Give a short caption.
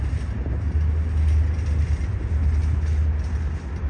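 Diesel engines of a lash-up of EMD Geep freight locomotives working toward the microphone: a steady low drone that grows gradually louder as they approach.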